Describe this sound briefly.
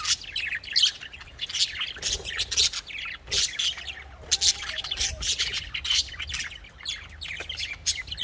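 Several budgerigars chirping and chattering in quick, overlapping calls with sharp squawks mixed in, with no break. A low hum runs underneath.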